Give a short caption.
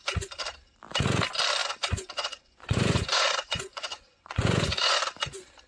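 Partner P61 chainsaw being pull-started.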